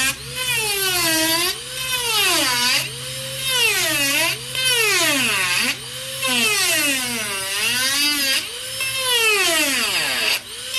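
Grobet Marathon micro-motor handpiece at full speed cutting into a wood block. Its high whine dips in pitch each time the cutter is pushed into the wood and climbs back as the pressure eases, over and over, with the motor loading down as it hogs off wood.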